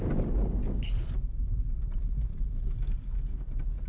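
Car driving, heard from inside the cabin: a steady low rumble of engine and road noise.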